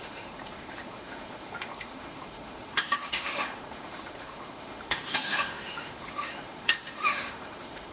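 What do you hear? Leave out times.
A large metal pot of eggplant sauce simmering with a steady bubbling hiss, while meat is added and stirred in with a spoon.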